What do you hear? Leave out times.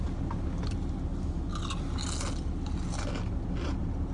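Close-up eating sounds: biting into and chewing a sandwich.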